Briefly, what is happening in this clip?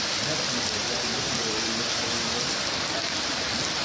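Steady rain falling on trees and wet ground, an even hiss.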